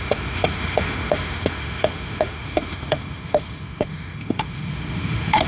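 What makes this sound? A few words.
chopping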